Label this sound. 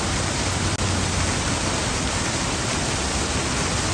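fountain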